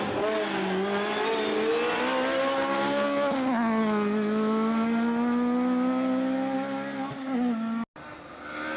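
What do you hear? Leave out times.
VW Golf GTI hillclimb race car's engine run hard near the limiter, its pitch rising through each gear, dropping at the shifts and sagging into the bends.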